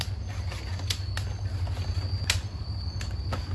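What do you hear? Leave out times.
A dozen or so sharp, irregular clicks as the sections of a telescoping fiberglass hot stick are slid out and lock.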